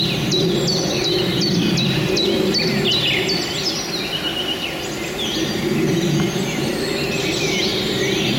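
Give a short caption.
Spring woodland bird chorus: several small birds singing at once, with rapid trills and quick runs of repeated notes, over a steady low rumble.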